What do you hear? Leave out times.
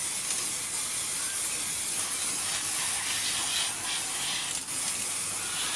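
Aerosol can of matte black spray paint hissing in long bursts as it lays down a first coat.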